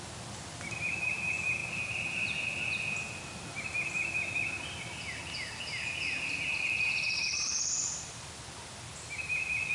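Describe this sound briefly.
Birds calling in the woods.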